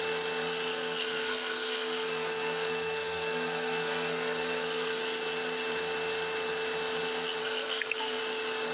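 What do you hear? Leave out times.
Wet tile saw running with a steady hum while a small piece of petrified wood is held against the blade to grind it into a die; the grinding of stone on the blade comes and goes over the hum.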